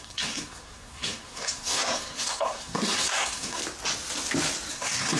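Footsteps crunching over rubble and scattered debris, irregular steps with a few louder crunches in the middle.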